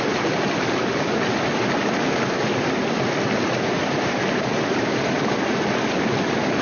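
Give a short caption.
Small rocky stream pouring over a short cascade: a steady, even rush of water.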